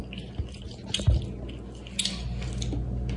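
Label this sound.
chewing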